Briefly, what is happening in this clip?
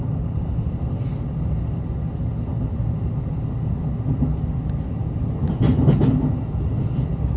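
JR Central 313 series electric train running, heard from inside the carriage: a steady rumble of wheels on rails.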